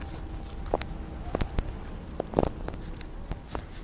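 Footsteps of a person walking while filming, with irregular clicks and knocks from handling the phone, over a steady low rumble on the microphone.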